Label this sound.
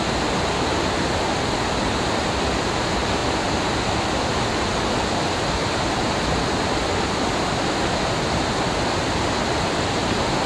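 river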